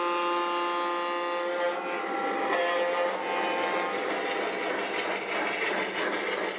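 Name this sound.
model train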